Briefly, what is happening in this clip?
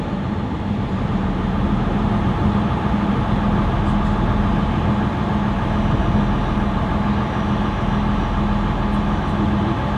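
Yellow NS DM '90 diesel multiple unit at a station platform.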